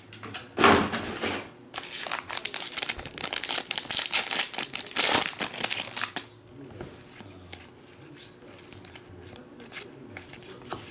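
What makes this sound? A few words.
foil wrapper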